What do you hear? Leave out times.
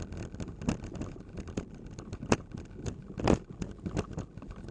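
A vehicle jolting along a rough dirt trail: steady rolling rumble with frequent irregular knocks and rattles from the bumps, and wind on the microphone.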